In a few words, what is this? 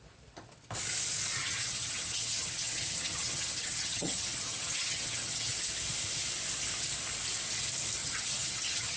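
water tap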